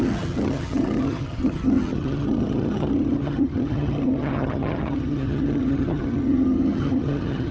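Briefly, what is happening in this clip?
Gas Gas 350 dirt bike engine running under way, its pitch rising and falling with the throttle as the bike is ridden.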